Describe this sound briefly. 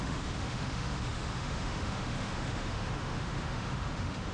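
Steady wash of rain and wet-street noise.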